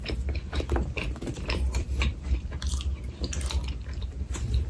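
A person chewing a soft, moist peanut butter cookie close to the microphone: faint, irregular little clicks and smacks of the mouth, several a second.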